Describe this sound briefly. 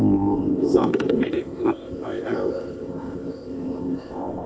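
Wind buffeting a handlebar-mounted microphone on a moving bicycle.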